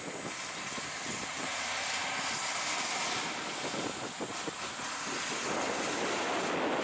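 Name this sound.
bus engine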